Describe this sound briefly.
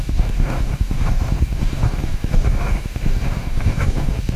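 Footsteps of a walker on a dirt path, a run of repeated thuds, over a steady low rumble on the microphone.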